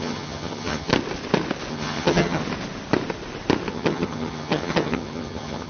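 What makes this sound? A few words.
fireworks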